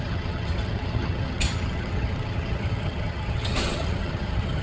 an strassenabaustelle mittags, bauarbeiten, stimmen, verkehr und das heranfahren eines lkw's
soundmap nrw - social ambiences - sound in public spaces - in & outdoor nearfield recordings